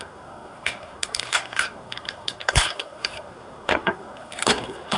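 Sharp plastic clicks and snaps as a small flathead screwdriver pries the side grip panel off an Xbox One controller, its little retaining hooks popping out of their clips rather than breaking. The clicks come one by one, the loudest about three seconds in and a quick cluster near the end.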